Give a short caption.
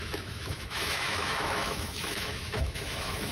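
Wet squelching and fizzing of foamy paste as a sponge is squeezed and rubbed through it by hand, faint and coming in slow swells with a few soft clicks.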